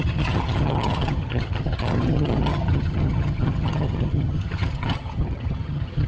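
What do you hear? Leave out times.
Wind buffeting the camera microphone while a mountain bike is ridden fast down a dirt trail, with steady tyre rumble and many short rattles and knocks from the bike jolting over bumps.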